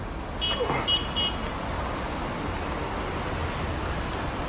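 Steady high-pitched buzzing of insects in the trees over a low rumble, with three short high chirps about a second in.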